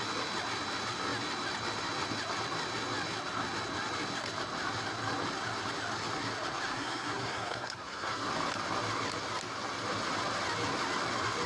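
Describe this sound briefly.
Power drill driving a large hole saw through the Hilux's steel front wing panel, the motor running steadily while the saw teeth grind through the metal.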